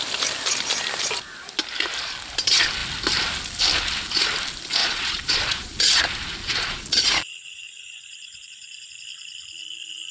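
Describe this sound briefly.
Corn kernels sizzling and crackling in hot oil in an iron kadai, with sharp clicks.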